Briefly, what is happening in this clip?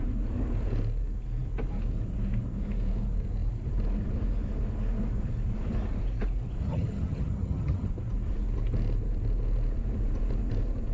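Mountain bike rolling over a dirt trail, heard through a bike-mounted camera's microphone: a steady heavy rumble of wind and tyre noise, with many small knocks and rattles from the bike over roots and bumps.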